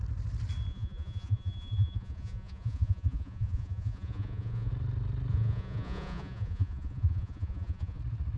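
Quad bike (ATV) engine running under load as it climbs a steep slope, the revs rising about five and a half to six and a half seconds in. Leaves and ground scrape and crackle under the tyres.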